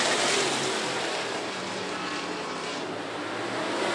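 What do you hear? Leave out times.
Several dirt-track race cars running at speed around the oval, their engine notes rising and falling as they lap.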